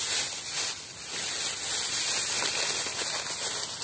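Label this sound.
campfire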